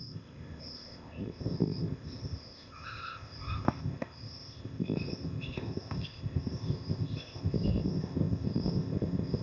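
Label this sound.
insect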